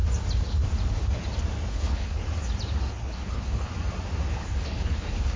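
Low, uneven rumble of wind or handling on the microphone, with faint, scattered short high chirps of small birds.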